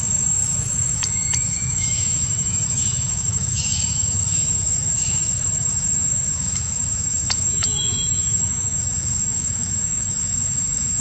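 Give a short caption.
Steady, high-pitched insect drone over a low rumble, with a few faint short calls and sharp clicks.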